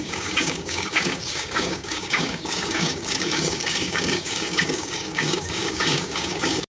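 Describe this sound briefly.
Milk squirting from a cow's teats into a partly filled galvanized metal bucket during hand milking: hissing jets in a regular rhythm as the hands squeeze in turn.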